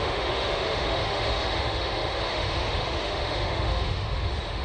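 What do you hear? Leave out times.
Boeing 747's four jet engines running as the airliner taxis and turns onto the runway: a steady rumble with a high, steady whine above it.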